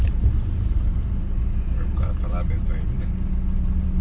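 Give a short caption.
A vehicle's engine idling while stopped, heard from inside its cab as a steady low rumble, with faint voices in the background.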